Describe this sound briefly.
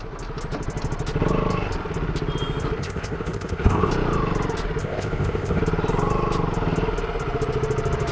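Motorcycle engine running steadily, with a fast, even firing pulse.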